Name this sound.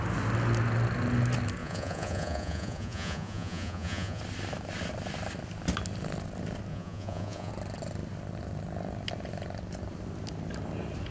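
cat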